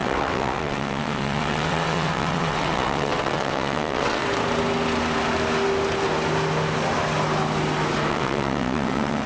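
FDNY fire apparatus engines and pumps running steadily: a loud, dense drone with a few held low tones that come in about half a second in and change pitch around the middle.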